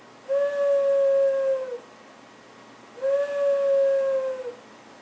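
Loon call imitated by blowing into cupped hands across the thumbs, a hand whistle: two long, steady hoots, each about a second and a half, each sagging slightly in pitch as it ends.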